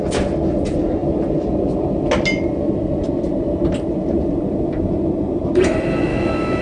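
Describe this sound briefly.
Steady low hum of a hydraulic ironworker's electric pump motor running, with scattered light clicks and knocks.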